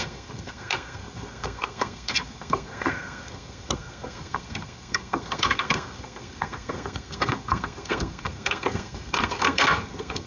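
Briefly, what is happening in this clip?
Irregular light clicks, taps and rustling of hands working inside a desktop PC case, plugging SATA data and power cables into a hard drive in its drive bay.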